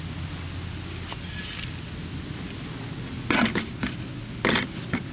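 Shovel blade jabbed down into soil in a plastic bucket, giving several sharp, scraping strikes in the second half, the loudest about three and a half and four and a half seconds in, over a steady low hum.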